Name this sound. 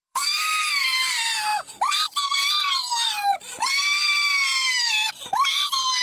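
scream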